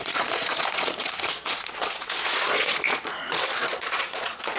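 Close crinkling and rustling with short sharp clicks, from a small dry-erase slate being handled.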